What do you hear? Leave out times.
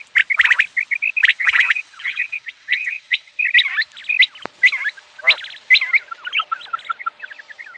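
Common quail calling: a dense run of short, high chirps and trills with only brief gaps.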